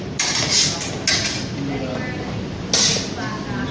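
Steel longswords clashing in sparring: sharp metallic strikes, a quick run of them near the start, another about a second and a quarter in, and one more about three seconds in.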